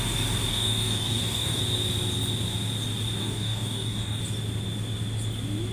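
Steady background noise: a high-pitched whine held on one note over a low hum.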